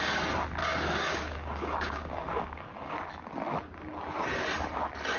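Footsteps crunching in snow at a steady walking pace.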